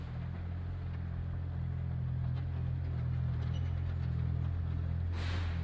Engineering Noise, Zoom H4n+ Rode NT4
New Taipei City, Taiwan, June 2012